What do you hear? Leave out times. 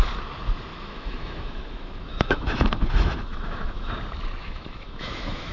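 Waves breaking and surf washing around a camera held at the water's surface, with wind rumbling on the microphone.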